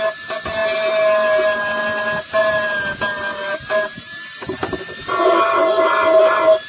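Handheld angle grinder sharpening the steel edge of a lawn tractor mower blade: a steady motor whine over a gritty grinding hiss, cutting out briefly several times as the disc leaves the edge.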